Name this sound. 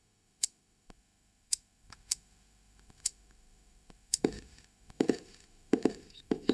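clicks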